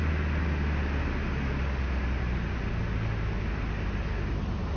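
Cessna 150's four-cylinder Continental O-200 engine and propeller running steadily in flight, heard from inside the cabin as a low drone under a broad rush of air noise; the low drone shifts in pitch about halfway through.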